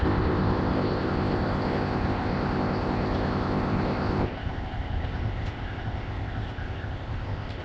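A CN freight train with diesel locomotives rolling past: a steady rumble with thin, high wheel squeals and a few sharp clicks. It is preceded by a loud, even rush of noise and cuts off abruptly near the end.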